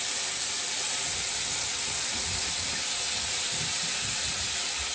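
Beef burger patties and red onion slices sizzling steadily in a hot frying pan, with balsamic vinegar just poured over the onions. A few faint low knocks come in the middle as a spoon moves the onion slices.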